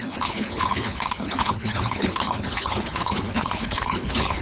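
Hooves of a pair of carriage horses clip-clopping on a paved road, a steady run of hoofbeats at about three a second.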